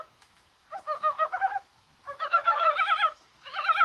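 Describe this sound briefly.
Mountain brown frogs (산개구리) calling in a breeding chorus.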